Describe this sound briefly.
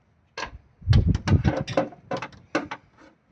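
Ratchet wrench and socket clicking and clinking against metal parts in quick runs, with a few heavier knocks, as spark plugs are being worked loose.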